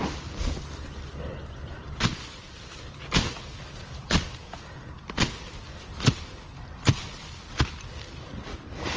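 A series of about seven sharp chopping strikes, roughly a second apart and coming a little faster toward the end, followed by a soft swish near the end.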